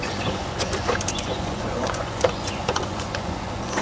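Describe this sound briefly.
Scattered light clicks and knocks of hands and tools handling parts in a car's engine bay, around the cooling fan.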